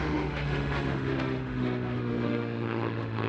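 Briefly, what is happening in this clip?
Hawker Hurricane's Rolls-Royce Merlin V12 engine and propeller on a fly-past.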